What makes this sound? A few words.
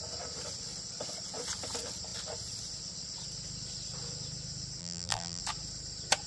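rooster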